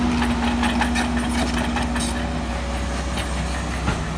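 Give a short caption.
Hidromek HMK 140 crawler excavator's diesel engine running steadily as the machine works and tracks over loose dirt.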